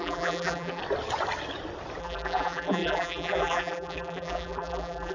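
Shallow river current running and gurgling over a riffle, with scattered splashes.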